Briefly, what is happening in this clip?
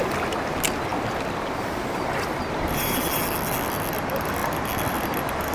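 Shallow river water running steadily over a gravel bed, an even rushing close to the microphone.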